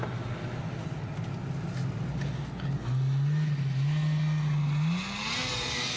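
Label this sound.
vehicle engine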